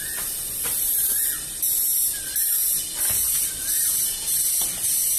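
Trigger spray bottle spraying sanitizer onto a boy's hands, about eight short hissing squirts in quick succession, roughly two a second, starting about two seconds in.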